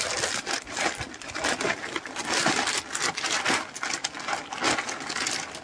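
Plastic sack of potting soil crinkling as it is shaken upside down and soil spills out of it, the rustle peaking with each shake about once a second.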